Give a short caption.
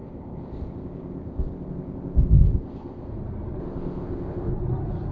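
A car driving slowly, heard from inside the cabin: steady low road and engine noise that slowly grows louder.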